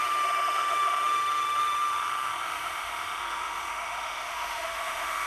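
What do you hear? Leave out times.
Cordless electric caulking gun running steadily as it pushes a bead of windshield urethane, a high motor whine that slowly sinks in pitch.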